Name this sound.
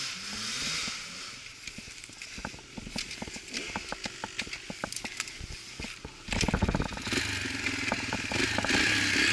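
dirt bike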